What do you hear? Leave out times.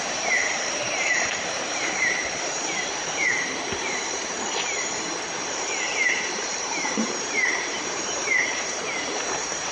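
Night-time tropical rainforest insect chorus: a steady high-pitched drone.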